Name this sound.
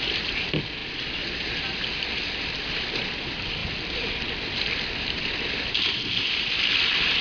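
kayak paddling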